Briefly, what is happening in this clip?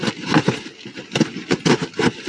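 Packaging crinkling and rustling as it is pulled and torn open by hand, a steady run of sharp crackles throughout.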